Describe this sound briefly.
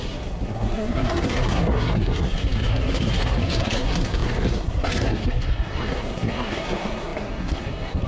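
Mountain bike riding on dry dirt singletrack: steady wind rumble on the microphone with tyres rolling over dirt and dry leaves, and frequent clacks and rattles from the bike over bumps.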